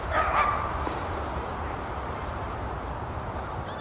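A dog gives one short whine about half a second in, over a low steady rumble.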